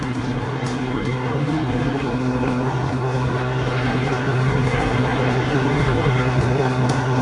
Mont-Saint-Guibert, Belgique - The dump
This is the biggest dump of Belgium. Recording of an elevated tube doing strange noises.
Mont-Saint-Guibert, Belgium